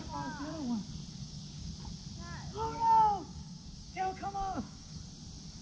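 Short wordless voice calls and exclamations, three in all, the loudest a high-pitched call about three seconds in. A steady high insect drone from the trees runs underneath.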